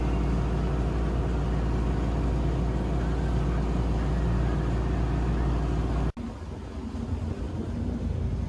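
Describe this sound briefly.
A motor tour boat's engines running at speed, with the rush of its wake and wind buffeting the microphone.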